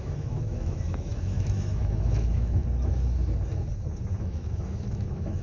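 Steady low rumble of a moving vehicle's engine and tyres.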